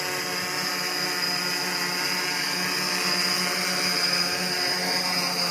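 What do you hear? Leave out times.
Quadcopter's electric motors and propellers whirring in a low hover.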